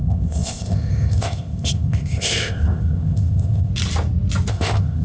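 Pages of a hardcover comic omnibus being flipped by hand: several short paper flicks and rustles, with a longer sliding rustle about two and a half seconds in. A steady low hum runs underneath.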